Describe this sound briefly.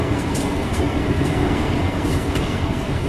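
Inside a Class 321 'Renatus' electric multiple unit on the move, heard from the rear of a passenger coach: a steady rumble of wheels on track with scattered clicks.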